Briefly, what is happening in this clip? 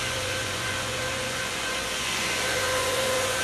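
Three Nidec W12E12BS11B5-57 6500 RPM fans on a 360 mm radiator running at high speed: a loud rush of air with a steady whine.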